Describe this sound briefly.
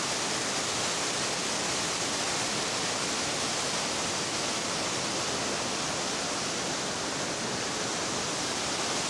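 Whitewater of a mountain torrent rushing in a steady, unbroken flow.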